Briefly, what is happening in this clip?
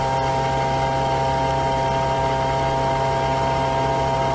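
A steady electrical hum: a low drone with several higher constant tones above it, unchanging, over a faint hiss.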